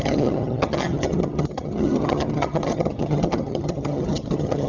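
Two Beyblade X spinning tops whirring and clashing in a clear plastic stadium, with many sharp clacks at irregular intervals.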